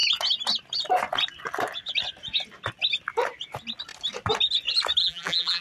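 Newly hatched Heavy Cochin and Polish chicks peeping rapidly and continuously, their high chirps overlapping, with the mother hen clucking now and then.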